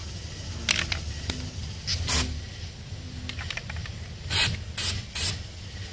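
Aerosol can of Krylon black rubberized undercoating paint spraying in short hissing bursts: a few spaced spurts in the first half, then four quicker ones about half a second apart.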